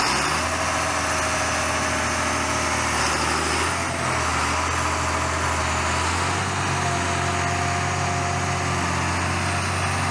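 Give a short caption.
John Deere 8300 tractor's 7.6-litre six-cylinder diesel engine running steadily while the tractor is driven, its low tone shifting a few times.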